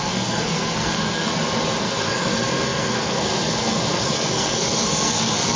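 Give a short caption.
Neato Botvac robot vacuum running, a steady whir of suction motor and brushes as it leaves its dock and drives across carpet.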